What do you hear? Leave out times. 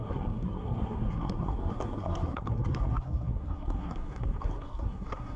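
Mountain bike riding over a loose gravel and dirt trail: a steady rumble of tyres on stones and wind on the microphone, with scattered clicks and rattles from stones and the bike.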